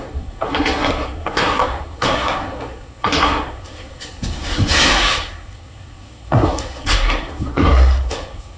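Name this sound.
paint scraper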